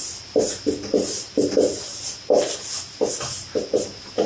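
Dry-erase marker on a whiteboard, writing words in quick short strokes: a faint series of brief squeaks, several a second.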